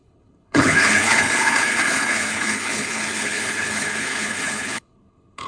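Electric mixer-grinder (mixie) running in one burst of about four seconds, grinding wet masala to a smooth paste in its steel jar. It starts sharply about a second in and cuts off abruptly.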